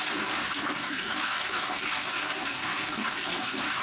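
Steady running water, an even rushing flow.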